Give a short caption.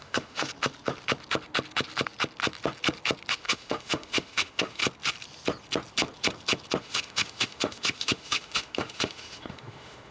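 Chef's knife shredding napa cabbage on a cutting board.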